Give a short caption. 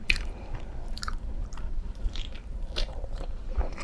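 Mini pizza being chewed close to a clip-on microphone: irregular crunching, biting and mouth sounds.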